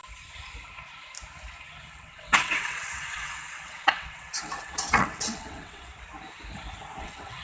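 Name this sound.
frying food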